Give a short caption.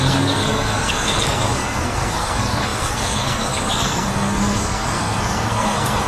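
A large flock of great-tailed grackles calling all at once, a dense, constant mass of squeaky chatter and clicking calls.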